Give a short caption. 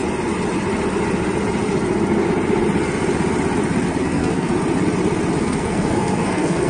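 Small engine of a rail inspection trolley running steadily as it travels along the track, an even low rumble.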